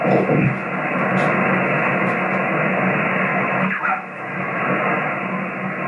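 Wolf HF transceiver's receiver audio while tuning the 20 m band: a steady hiss of band noise that stops above about 3 kHz, with a low steady buzz underneath, interference the operator puts down to his solar panel inverters. The noise dips briefly about three and a half seconds in.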